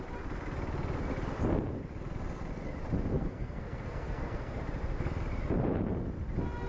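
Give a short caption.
KTM Duke motorcycle's single-cylinder engine running while riding in traffic, with wind buffeting the microphone in gusts.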